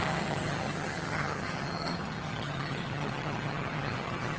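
Road traffic: a motorcycle engine passing close at the start, then a steady low engine hum with road noise.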